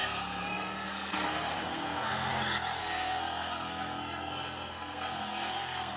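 Classic car's engine held at high revs during a burnout, the rear tyres spinning and smoking. The engine pitch wavers up and down slightly throughout.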